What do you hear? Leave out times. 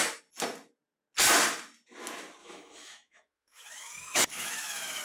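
Cordless power driver driving screws into a Ryobi ESK-3500 chainsaw's crankcase. It runs in a series of short bursts, its pitch climbing and falling in each, as each screw is run in and tightened.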